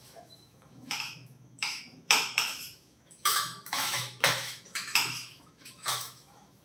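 Spoon and fork clinking and scraping against a steel plate and a ceramic plate while parotta is cut and scooped up. The clinks and scrapes come irregularly, about one every half second, starting about half a second in.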